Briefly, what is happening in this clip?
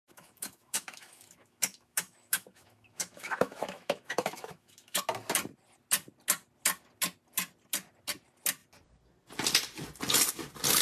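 Hands kneading and squeezing slime: a dense run of wet clicks and crackling pops, irregular in rhythm, coming in several stretches with short breaks.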